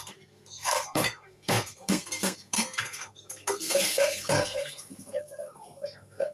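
Kitchen clatter: a string of sharp knocks and clinks from pots and utensils, with a brief rush of water about three and a half seconds in.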